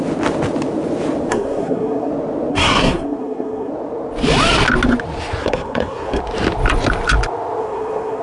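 Car seatbelt webbing pulled out of its retractor in two swishing pulls, a short one and then a longer, louder one. Several sharp clicks follow as the belt's metal tongue is worked into the buckle.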